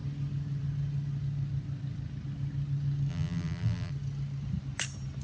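Wire cutter of needle-nose pliers snapping through a steel wire clothes hanger: one sharp metallic snap about four and a half seconds in, then a lighter click half a second later. A steady low hum runs underneath.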